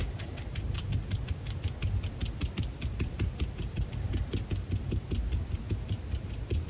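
Felt-tip marker tip tapping dots onto paper: a quick, uneven run of light, faint taps, several a second.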